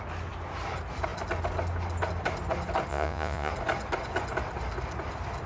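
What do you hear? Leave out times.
An engine idling steadily with a low hum.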